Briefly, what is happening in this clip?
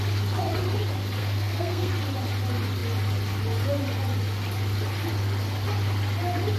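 Steady rush and bubbling of water churned by aeration in a koi pond's multi-chamber filter, with a low steady hum underneath.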